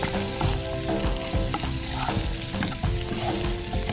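Corn kernels and onion sizzling in a frying pan while a spatula stirs them, with irregular clicks and scrapes of the spatula against the pan.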